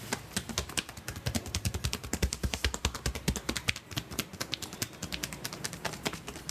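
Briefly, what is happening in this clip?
A barber's massage strikes.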